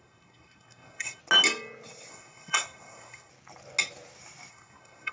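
A hand mixing crumbly flour dough in a stainless steel bowl, the metal bowl clinking with a short ring about a second in, then knocking lightly twice more.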